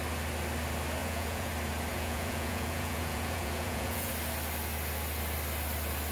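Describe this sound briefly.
A band sawmill running steadily with a constant low drone from its drive. A hiss above the drone gets louder and softer a few times.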